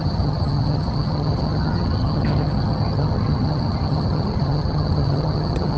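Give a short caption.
Insects chirping in a steady high-pitched chorus, with a low rumble of wind or handling noise underneath.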